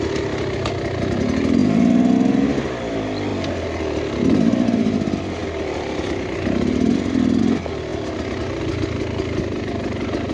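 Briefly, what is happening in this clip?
Two-stroke engine of a 2023 Beta X-Trainer 300 dirt bike running as it is ridden.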